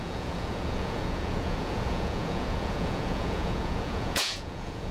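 Steady blowing noise of a running heater with a low hum, and near the end a single sharp shot from a Beeman R9 spring-piston air rifle firing a pellet.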